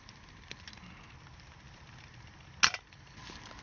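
A single sharp knock about three seconds in, over a quiet background with faint scattered ticks.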